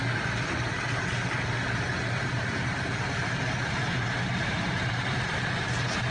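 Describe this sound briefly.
Homemade magnet-coupled flywheel machine running steadily, its small 12 V electric motor, crankshaft and heavy flywheel spinning at speed with a steady low drone and a few faint ticks.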